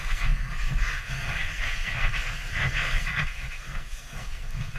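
Wooden sledge runners scraping over packed snow on a fast descent, with wind rumbling on the camera microphone. A sharp knock from a bump comes right at the end.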